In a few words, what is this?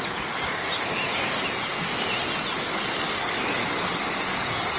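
ambient noise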